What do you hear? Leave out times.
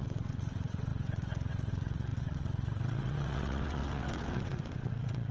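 A UTV's engine running steadily under way on a dirt track.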